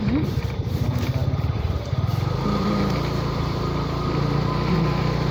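Motor scooter's small engine running at low speed while riding slowly, the engine note settling into a steady low drone about two and a half seconds in.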